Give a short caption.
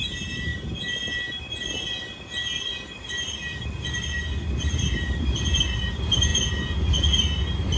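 BNSF diesel freight train approaching and passing.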